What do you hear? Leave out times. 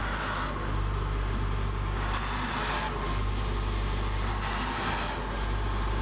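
CNC brake-lining drilling machine running: its two drill motors hum steadily.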